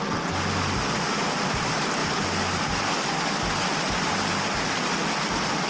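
Small forest stream rushing steadily over rocks, with low thuds of footsteps about twice a second.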